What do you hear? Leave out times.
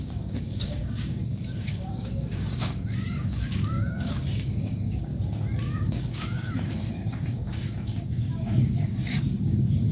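Birds chirping outdoors.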